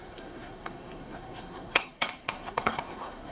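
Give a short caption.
Kitchen knife sawing through a sandwich on a plate.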